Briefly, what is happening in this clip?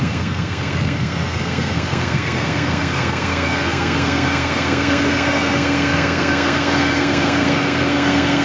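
Heavy diesel earth-moving machinery running steadily.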